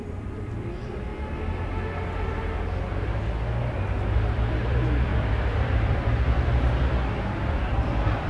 bob smith spring cup ... ultra-lightweights practice ... luhd pm-01 mics to zoom h5 ...